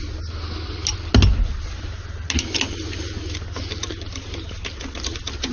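Scattered light clicks and one sharper knock about a second in: small metal parts of a gear-stick assembly being handled as a bias-plate spring is fitted onto the gear lever.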